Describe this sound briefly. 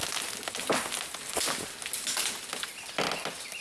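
Rotten tree trunk cracking and splintering at the hinge of a notch-and-back-cut as the wedge opens the cut, a run of irregular sharp cracks and snaps.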